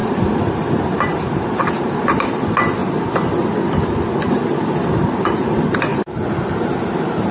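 Steel spoon scraping and clicking against a ceramic plate while mixing dry ground spices, with a handful of short sharp clicks spread over several seconds.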